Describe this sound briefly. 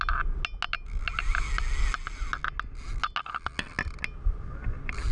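Conventional saltwater fishing reel being cranked by hand, giving many irregular sharp clicks and rough scraping from the reel, rod and handle right at the microphone.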